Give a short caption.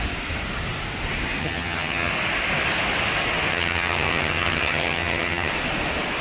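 Steady rush of a waterfall's falling water.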